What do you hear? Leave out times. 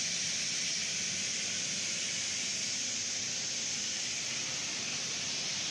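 Steel wire drawing machine running at speed, a steady, loud hissing whir with most of its sound in the high range, from the wire racing over the capstan and guide pulleys onto the take-up.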